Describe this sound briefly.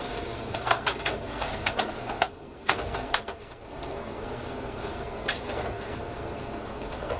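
Light clicks and knocks of test leads and parts being handled inside the open case of a welding inverter, over a steady faint hum.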